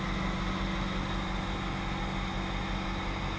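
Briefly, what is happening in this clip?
Single-engine piston propeller aircraft in level flight, heard inside the cockpit: a steady engine and propeller drone at a constant pitch.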